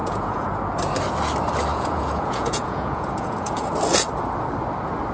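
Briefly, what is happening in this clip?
A metal hurricane lantern being handled.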